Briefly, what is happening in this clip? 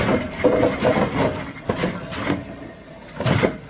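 Large concrete pipes rolling off the back of a moving flatbed trailer, a long run of irregular knocks and clatters as they drop onto the ground and strike one another.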